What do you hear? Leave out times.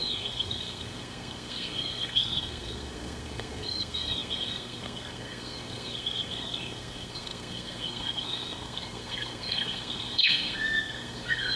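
Birds calling.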